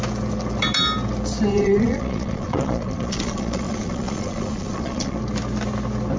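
Kitchen utensil sounds while sugar is added to a pot of strawberries for jam: a sharp metallic clink with a short ring about half a second in, then a knock about two seconds later, over a steady low hum.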